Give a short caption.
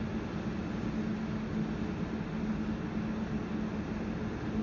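Steady drone and rumble of a Canberra Xplorer diesel railcar's engine and running gear as the train pulls away, with a low hum that holds almost unbroken.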